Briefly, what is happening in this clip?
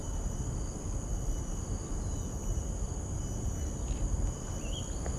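Steady, high-pitched chorus of insects, several unbroken buzzing tones at once.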